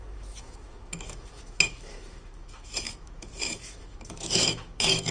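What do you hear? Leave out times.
A steel jointing tool scrapes along fresh mortar joints between face bricks in short, irregular strokes, pressing mortar into the gaps and smoothing the joints.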